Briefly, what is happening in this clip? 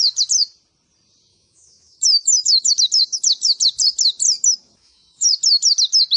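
Caged white-eye (pleci) singing in repeated bursts of fast, high twittering.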